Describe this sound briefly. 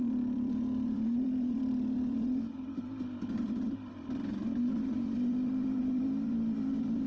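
KTM dirt bike engine running under way, its note rising and falling with the throttle.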